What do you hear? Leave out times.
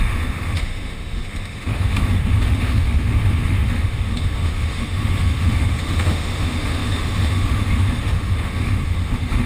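Wind rumbling on the microphone over the wash of waves against jetty rocks, changing in strength at a few points.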